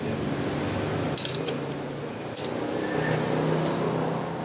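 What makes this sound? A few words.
vehicle engine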